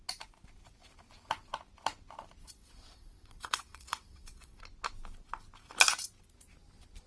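Small screwdriver working screws out of a kitchen scale's metal plate and plastic housing: a run of irregular light clicks and ticks of metal on metal and plastic, with a louder clatter about five and a half seconds in.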